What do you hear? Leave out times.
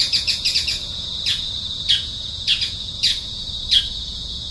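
Outdoor birds and insects: a steady high insect drone.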